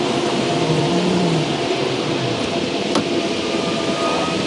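Steady mechanical hum with a few held tones, and one sharp click about three seconds in.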